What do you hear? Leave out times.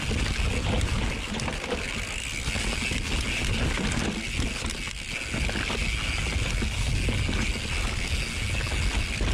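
Capra mountain bike descending a bone-dry dirt singletrack: a steady low rumble of wind buffeting the camera microphone, with tyre noise and scattered knocks and rattles from the bike over roots and stones.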